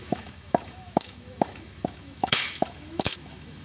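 Wooden pestle pounding whole spices in a wooden mortar: about eight sharp strikes, roughly two a second, stopping shortly before the end. The strikes in the second half are the loudest.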